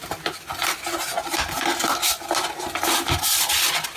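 A sheet of printer paper rustling and crackling as it is rolled into a cone and handled, with irregular crinkles and clicks and a longer rustle about three and a half seconds in.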